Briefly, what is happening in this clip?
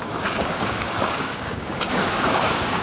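Water rushing and splashing along the hull of a sailboat under sail, mixed with wind buffeting the microphone.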